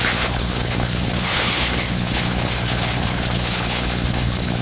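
A steady low mechanical hum from a running motor or engine, with a faint brief rustle near the start.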